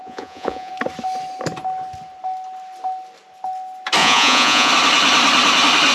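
The truck's chime pulses steadily with a few clicks and knocks. About four seconds in, the 2020 GMC 2500HD's 6.6-litre Duramax V8 turbo-diesel fires and runs loudly. This is the first start after a fuel filter change and priming, and it catches straight away.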